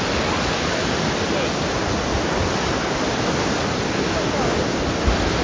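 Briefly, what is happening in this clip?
Steady rush of surf breaking on a sandy shore, mixed with wind on the microphone, with faint distant voices now and then.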